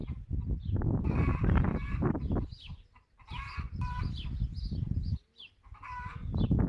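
Domestic chicken calling, a short clucking call every second or two, about five in all. Wind buffets the microphone with a heavy rumble that drops away twice.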